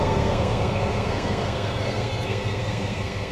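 Deep low rumble of a cinematic boom hit dying away, fading slowly and steadily.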